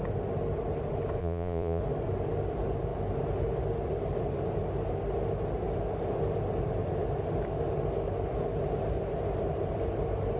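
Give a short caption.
A steady, loud mechanical drone with a low rumble underneath, unchanging throughout. No separate strokes of the brush stand out.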